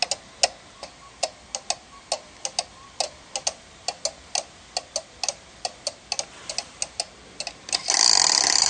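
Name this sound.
cuckoo clock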